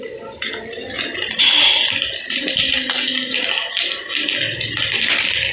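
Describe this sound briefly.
Stir-fry of tempeh, chicken and vegetables sizzling in a frying pan on a gas stove.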